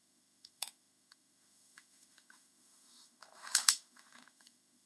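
Plastic clicks and rattling from a BB gun being handled: a sharp click about a second in, scattered small clicks, then a loud burst of clicking and rattling near four seconds in.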